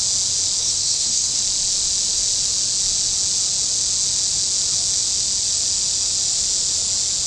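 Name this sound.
cicadas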